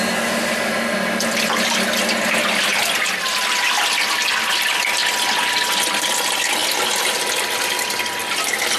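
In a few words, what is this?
water tap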